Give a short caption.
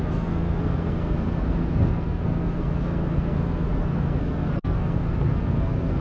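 Inside an R211A subway car.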